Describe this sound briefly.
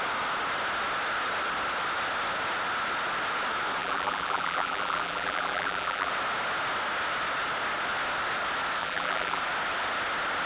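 Loud, steady rush of airflow over the microphone of a small camera mounted outside a Puchacz glider in gliding flight.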